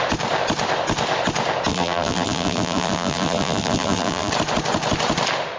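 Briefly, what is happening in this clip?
PSA-74 5.45x39 AK-74-pattern rifle firing a rapid semi-automatic string of about two dozen shots.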